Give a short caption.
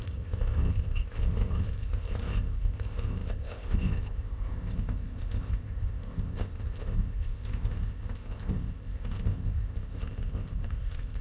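Wind rumbling over the microphone of a moving bicycle, with scattered clicks and rattles from the bike.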